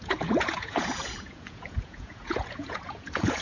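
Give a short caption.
Water splashing as a hooked grilse (young Atlantic salmon) thrashes and jumps at the surface.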